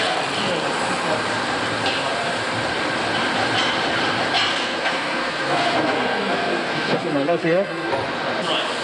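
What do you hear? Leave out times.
Gas welding torch flame hissing steadily as filler rod is melted onto a steel plate.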